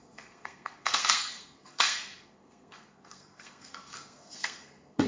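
Plastic clicks and clacks as the brush bar is pulled out of a Dyson DC58 handheld vacuum's motorised brush head, with louder clacks about a second and one and a half seconds in and the loudest knock near the end.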